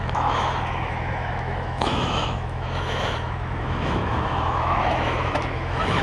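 Motorcycle engine idling steadily, with a few brief rushes of noise passing over it.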